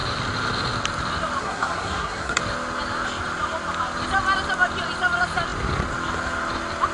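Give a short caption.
Outrigger boat's engine running steadily under heavy wind and water noise on rough sea, with voices calling out now and then. A single sharp knock comes late on.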